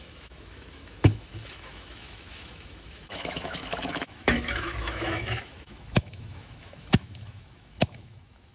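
Water splashing and trickling as a raw red snapper is handled and rinsed in the rain, with a dense burst of splashing in the middle. A handful of sharp knocks or taps stand out over a steady hiss of rain.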